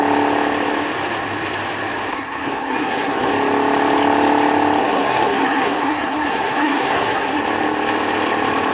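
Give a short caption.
Keeway Superlight motorcycle engine running on the move, mixed with wind noise.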